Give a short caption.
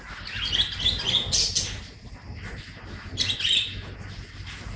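High-pitched chirping calls in short bouts.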